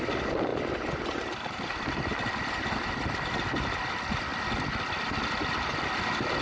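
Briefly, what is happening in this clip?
A small engine running steadily, with the hoofbeats of a single-footing horse on dry dirt heard over it.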